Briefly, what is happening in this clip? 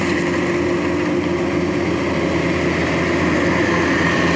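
Kubota DC105X rice combine harvesters running while they harvest.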